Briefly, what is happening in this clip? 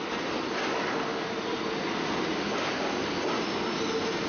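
New York City subway train moving along a station platform: a steady rumble with clatter from the wheels and repeated short, high wheel squeals.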